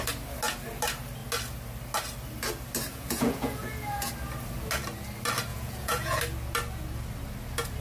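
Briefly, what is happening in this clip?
A metal spatula clinking and scraping against a metal wok, struck repeatedly at an irregular pace, while chopped vegetables are stirred and sautéed with a light sizzle.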